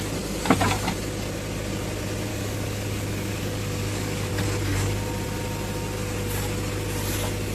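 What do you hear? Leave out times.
JCB 3DX backhoe loader's diesel engine running steadily under load while the backhoe digs a trench and dumps soil, with a few sharp clanks of the bucket and arm.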